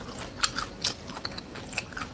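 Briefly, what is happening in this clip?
Close-up chewing of a mouthful of crunchy-battered fried chicken, with irregular crisp crackles of the coating breaking between the teeth.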